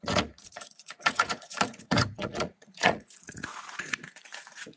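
A bunch of keys jangling and a key working in a door lock, with a string of sharp clicks and rattles, then the door being pulled open.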